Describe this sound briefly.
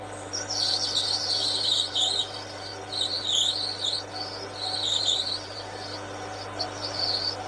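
Metal lathe running steadily while the cutting tool turns down a brass bar, with intermittent high-pitched squealing over much of the cut.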